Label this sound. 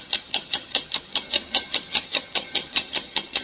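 clock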